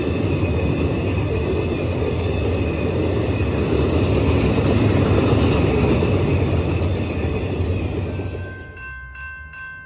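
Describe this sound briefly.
Norfolk Southern diesel freight locomotives sounding their air horn as they pass.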